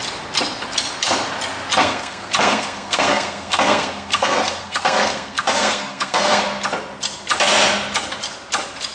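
Ford Fiesta front hub's stub axle being pressed into a new split wheel bearing in the hub carrier: a run of sharp metallic knocks and clanks, roughly two a second with short ringing after each, as the hub goes down onto the bearing.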